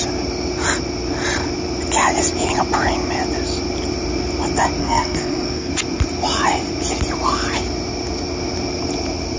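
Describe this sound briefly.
A cat chewing a praying mantis.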